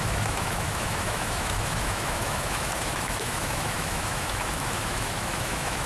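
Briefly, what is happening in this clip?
Steady rain falling, a constant even hiss with scattered drops ticking through it.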